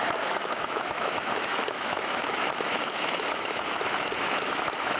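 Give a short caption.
Audience applauding: many people clapping steadily, a dense continuous patter of claps that holds through the whole stretch.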